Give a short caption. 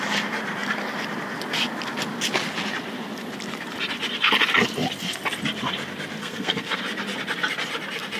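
A dog panting steadily with its tongue out.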